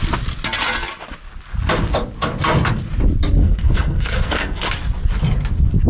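A metal shovel scraping and tossing loose, dusty gravel, with gritty clatter, then clanks and knocks at a pickup truck's metal tailgate, the loudest about six seconds in. A low rumble runs under it from about two seconds in.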